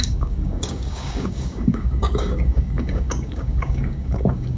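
A bite of pickled gherkin being chewed, quietly and close to the microphone, with scattered small crunches and mouth clicks.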